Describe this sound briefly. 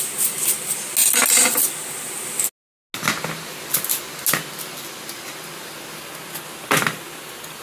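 A kitchen knife cutting florets off a raw cauliflower, with scattered crisp snaps and cracks as the blade goes through the stems and pieces break away, and light knocks of florets into a plastic bowl.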